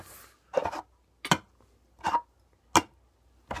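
A run of about five sharp taps or knocks, evenly spaced about three-quarters of a second apart, with a brief hiss at the start.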